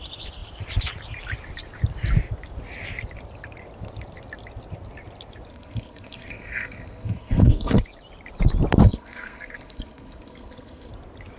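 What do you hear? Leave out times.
Small forest brook trickling and splashing over stones and fallen leaves, a steady faint rush with short higher splashes.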